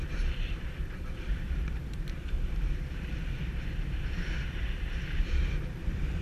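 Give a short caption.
Steady low wind rumble buffeting the microphone of a bicycle-mounted GoPro while riding, with a soft road hiss that swells and fades a few times.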